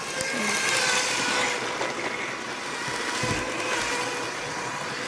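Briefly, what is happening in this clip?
Battery-powered Lego train's electric motor whining steadily, with wheels rattling on plastic track at top speed.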